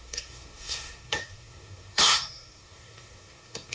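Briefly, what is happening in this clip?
Scattered clicks and clinks of metal engine parts being handled and fitted to a small engine.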